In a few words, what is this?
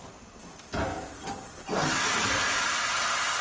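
steam locomotive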